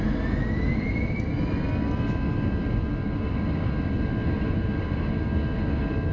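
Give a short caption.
Airbus A321's jet engines spooling up to takeoff thrust for the takeoff roll, heard from the cabin over the wing.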